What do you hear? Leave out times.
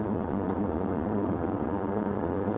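Inside the cabin of a 2005 Audi A4.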